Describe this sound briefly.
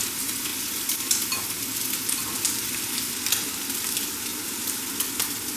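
Food frying in a pan: a steady sizzle with many scattered crackles.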